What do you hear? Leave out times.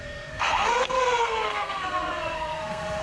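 Flywheel foam-dart blaster's motors humming at a steady pitch.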